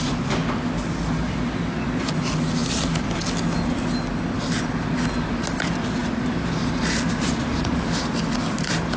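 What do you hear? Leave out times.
Gloved hands unfolding and handling a folded paper certificate booklet: soft paper rustling with a few light taps, over a faint steady low hum.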